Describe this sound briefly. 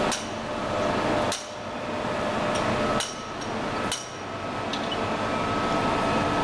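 Snack extruder production-line machinery running.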